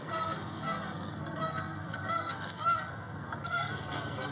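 Geese honking: a long run of short, repeated calls.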